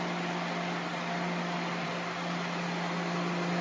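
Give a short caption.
Electric blender running steadily, mixing chocolate cake batter.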